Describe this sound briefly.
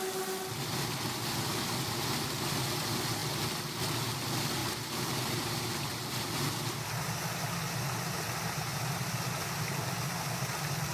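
Micro-hydro turbines running: a steady rush of water jetting through the turbine housings and pouring out below.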